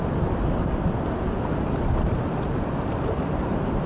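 Steady rushing noise of a flowing river, with wind on the microphone.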